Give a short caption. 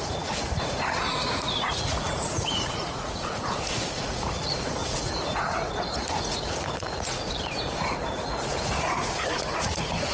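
Two big dogs play-fighting, heard faintly: scattered short growls and huffs, and their paws thudding and rustling through long grass.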